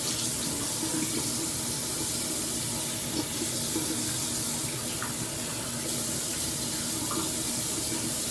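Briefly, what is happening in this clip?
Bathroom sink tap running steadily while the face is rinsed after shaving, with a few faint clicks and knocks.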